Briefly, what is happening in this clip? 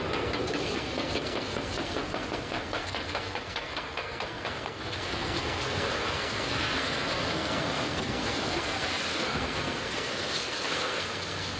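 Demolition of a concrete factory building by a high-reach excavator.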